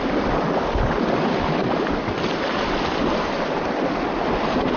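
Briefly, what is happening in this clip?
Shallow, fast river water rushing and splashing over rocks close to the microphone, with wind buffeting the microphone now and then.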